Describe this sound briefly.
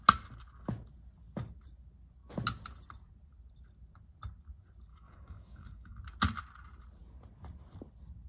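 Small metal parts of a traverse curtain rod's master carrier arm clicking and tapping as they are picked up and fitted onto the carrier, in scattered irregular knocks.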